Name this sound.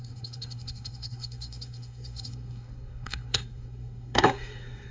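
marker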